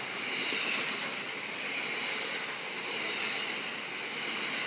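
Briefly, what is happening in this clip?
Amtrak passenger train passing close by.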